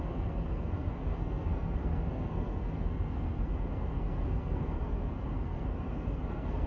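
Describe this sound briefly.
Steady road noise of a car being driven: an unbroken low rumble of tyres and engine.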